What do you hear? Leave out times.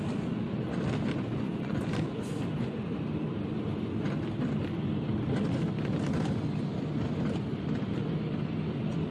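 Steady road and engine noise heard inside a moving car's cabin, a low even rumble with scattered light clicks.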